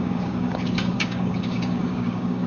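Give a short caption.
Steady low electrical hum of running aquarium equipment.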